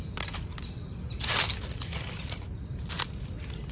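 Dry fallen leaves crackling and rustling as a hand brushes them aside, in several short bursts with the loudest crunch about one and a half seconds in, over a steady low rumble.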